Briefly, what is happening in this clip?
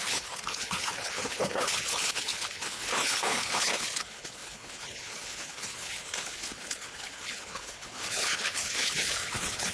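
Plastic instant-noodle packets crinkling and tearing as several people rip them open, in irregular crackly bursts.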